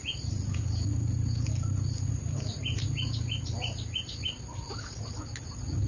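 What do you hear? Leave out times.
Insects trilling steadily at a high pitch.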